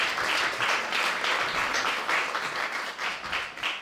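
Audience applauding, the claps fairly even at about four a second, dying away near the end.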